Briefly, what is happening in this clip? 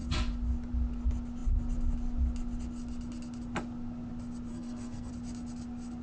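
Alcohol marker (Stampin' Blends) nib scratching faintly across cardstock in short colouring strokes, with a couple of light clicks.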